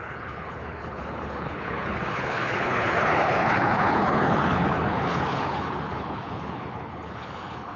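A vehicle passing by on a nearby road: tyre and engine noise swelling to its loudest about halfway through, then fading away.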